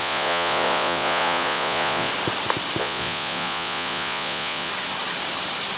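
Steady outdoor background hiss, with a few faint clicks about two and a half seconds in.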